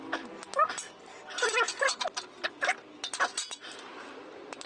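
Light metallic clicks and clinks of a hand tool running in the clutch cover bolts on a Kawasaki Vulcan 1500, with short squeaks mixed in.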